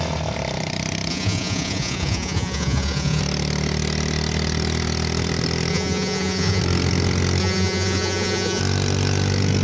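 A vehicle's engine running steadily, a low even drone with no break.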